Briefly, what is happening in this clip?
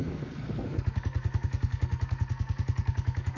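ATV engine running, its pitch and level shifting with the throttle while a six-wheeler with a trailer fords a shallow river.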